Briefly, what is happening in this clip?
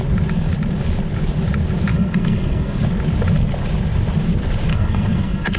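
Steady low rumble and wind buffeting on the microphone of a GoPro mounted on a moving Bombtrack Hook gravel bike, with faint clicks and rattles from the ride.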